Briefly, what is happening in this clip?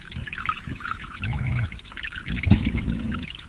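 Steady trickle of water from a small garden fountain into a pond.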